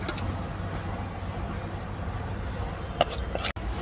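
Steel spoon clinking against steel plates and a kadhai as food is served out: one clink under half a second in and a quick cluster near the end, over a steady low hum.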